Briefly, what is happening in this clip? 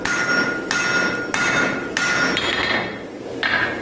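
Blacksmith's hammer striking red-hot steel on an anvil, each blow ringing with a high anvil tone. It comes in bursts: a quick run of heavy blows, a few scattered strikes.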